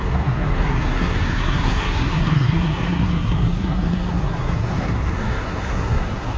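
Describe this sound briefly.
Roadside street traffic.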